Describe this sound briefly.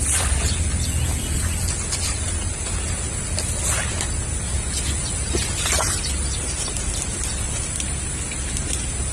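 Riverside outdoor ambience.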